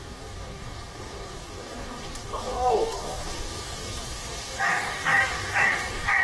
from/behind window, Mladinska, Maribor, Slovenia - september sounds
crows and others ...